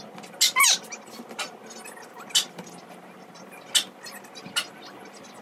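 Sharp snaps and taps as soft cotton gauze handkerchiefs are shaken out and patted down onto a stack. A short squeal falls steeply in pitch about half a second in, the loudest sound.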